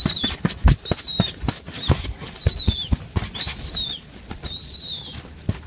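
A young pigeon squab making a series of high, squeaky begging calls while being fed from a syringe, about one call a second, each dropping in pitch at its end. Small clicks come in between, from the beak working at the feeding tip.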